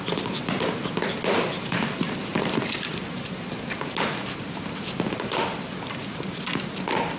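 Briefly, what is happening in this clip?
A small pet's claws tapping and skittering on a hardwood floor as it pounces on and drags a rubber chicken toy, with irregular light knocks of the toy on the floor. The taps come in short flurries.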